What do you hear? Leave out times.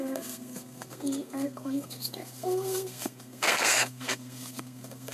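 A child hums a few short notes.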